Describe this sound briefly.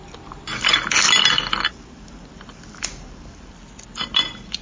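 Cooked mantis shrimp being eaten: shells crunching and cracking under teeth and fingers in short scattered bursts, with sharp clicks.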